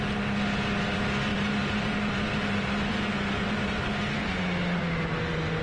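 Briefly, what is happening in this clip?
1979 Scorpion Whip snowmobile's Cuyuna 440 two-stroke twin engine running steadily under way.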